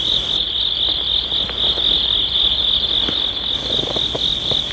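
Crickets chirping in a steady, high-pitched night chorus, with a few faint ticks.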